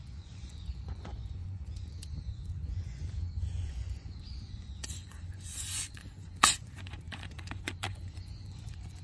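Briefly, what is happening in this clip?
A whisky highball being made over ice beside a crackling campfire.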